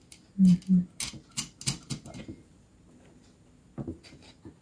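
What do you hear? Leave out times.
Fingers handling small plastic and metal parts in the opened base of an electric kettle, turning the fastener on the thermostat contact: faint, irregular clicks and ticks.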